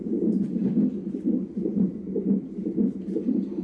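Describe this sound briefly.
Fetal heart monitor's Doppler ultrasound playing the unborn baby's heartbeat: a rapid, pulsing whoosh that goes on steadily.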